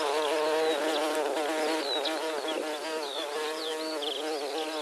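A swarm of insects buzzing: a steady, slightly wavering drone of several overlapping wingbeat pitches, with faint short high chirps over it.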